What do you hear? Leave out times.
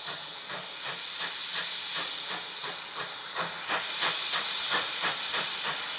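GWR 57xx Class 0-6-0 pannier tank steam locomotive working a train, with loud steam hissing over a quick, even beat.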